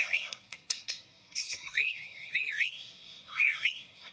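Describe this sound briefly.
Ringneck parakeets calling: a run of squawking whistles that rise and fall in pitch, with a few short sharp clicks in between.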